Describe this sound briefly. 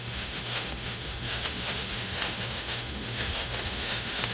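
Thin plastic disposable gloves crinkling and crackling irregularly as gloved hands knead two-part epoxy putty, with a low steady electrical hum underneath.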